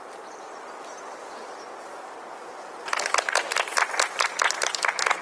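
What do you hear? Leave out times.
Steady background hum.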